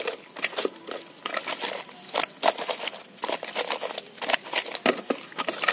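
Hands rubbing salt and turmeric into small raw fish in a woven bamboo basket: an irregular run of wet handling sounds and small clicks of fish and fingers against the cane.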